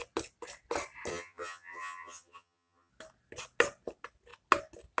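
A spoon stirring and mashing a wet coffee-and-tomato scrub in a stainless steel bowl: a quick, irregular run of soft clicks and scrapes as the spoon meets the bowl, with a short pause a little before the middle.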